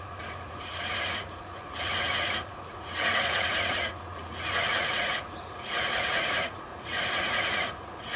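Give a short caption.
Thread chaser cutting wood threads on a spinning lathe workpiece.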